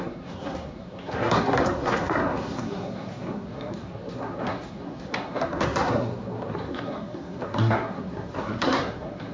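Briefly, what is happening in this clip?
Foosball table in play: irregular sharp knocks and clacks as the rod figures strike the ball and it hits the table, with sliding and rattling of the rods.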